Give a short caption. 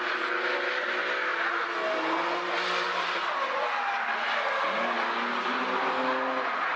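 Drift car engine held at high revs, its pitch rising and falling repeatedly as the car slides sideways, over the hiss and squeal of tyres spinning and skidding.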